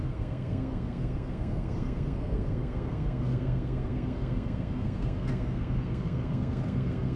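Steady low electrical hum and rumble of supermarket refrigerated display cases and store ventilation in a freezer aisle.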